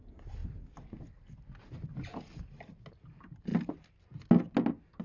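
Handling noises in a wooden dinghy: scattered knocks, clicks and rustles as fishing line and a lure are sorted out on the floorboards, with a few sharper knocks about a second before the end.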